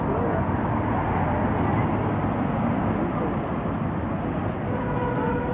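Busy city street: steady traffic noise with the voices of a crowd of passers-by mixed in. About a second before the end a steady pitched tone comes in and holds.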